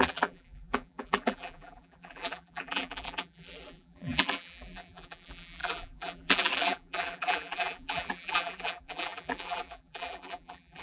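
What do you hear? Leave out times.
Irregular metallic clicks and clinks of cable lugs, nuts and small hardware being handled and fitted onto battery terminals.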